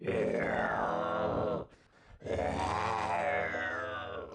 Sound effects > Human sounds and actions
Loud Zombie 3
Decided to do some more zombie sounds! Just remember to give me a credit and all is good.
horror, monster, zombie, undead